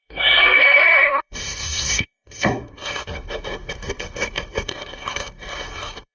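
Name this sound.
cat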